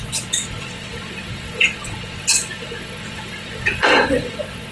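Light clicks and taps of metal fittings being handled at an air conditioner's service valve and gauge hose, with one louder sharp clack about four seconds in, over a low steady hum.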